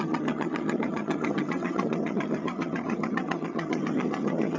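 A boat's engine running steadily at low revs, with a fast, even throb.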